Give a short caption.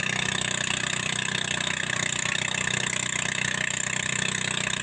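Engine of heavy construction machinery running steadily, with no change in pitch or load.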